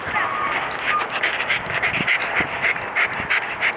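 A Russell Terrier panting hard with its head down an earth hole it is digging, quick breaths about three a second that grow louder from about a second in.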